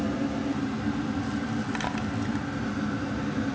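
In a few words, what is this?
frying egg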